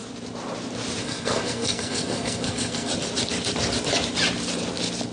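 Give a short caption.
A kitchen knife sawing back and forth through raw beef sirloin on a cutting board, in a run of repeated strokes.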